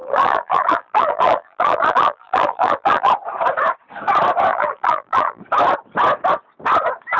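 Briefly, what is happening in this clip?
Hog dogs baying a big wild sow at bay: rapid, continuous barking with no let-up.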